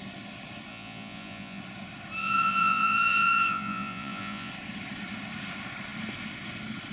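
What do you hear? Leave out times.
CFR 060-DA (LDE2100) Sulzer diesel-electric locomotive approaching with a freight train, its engine running with a steady hum.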